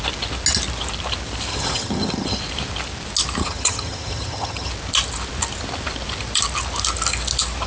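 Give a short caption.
A person chewing stewed chicken and rice close to the microphone, with irregular sharp mouth clicks and smacks.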